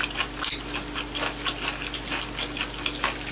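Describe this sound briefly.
Close-miked eating of spicy cold noodles and beef brisket: a few loud slurps of noodles.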